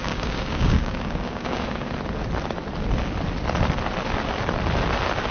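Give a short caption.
Steady rain on a wet city street and pattering on an umbrella held overhead, with a few low thumps.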